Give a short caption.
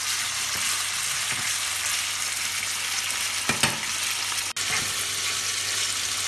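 Chicken pieces and green pepper strips sizzling as they fry over high heat in a non-stick pan to brown the meat, stirred with a wooden spoon. A few knocks of the spoon against the pan.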